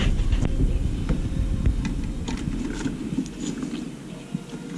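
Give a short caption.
Handling noise: scattered clicks and knocks as a small box and the hand-held camera are moved about.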